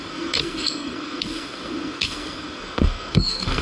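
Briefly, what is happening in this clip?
A steel blade chopping wood.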